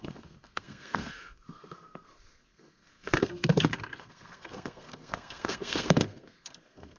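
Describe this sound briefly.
Fishing gear being handled in a small boat: an irregular run of knocks, clunks and rustles as bags, rods and tackle are moved about.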